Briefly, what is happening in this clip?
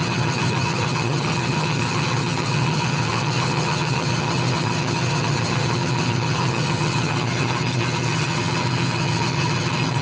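A steady low mechanical hum with fixed tones and a faint hiss, unchanging throughout.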